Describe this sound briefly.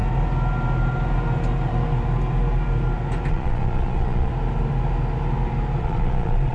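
Fendt tractor's diesel engine running steadily under way, heard inside the cab as a constant low drone. A whine on top slowly rises and falls in pitch.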